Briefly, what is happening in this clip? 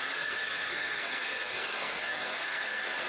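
Handheld hair dryer running steadily: a constant blowing noise with a steady high whine from its motor.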